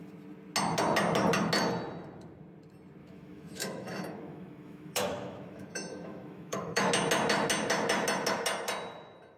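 Rapid metal-on-metal tapping in several bursts, chipping and scraping weld slag off a freshly welded nut and steel plate. The longest burst comes in the second half.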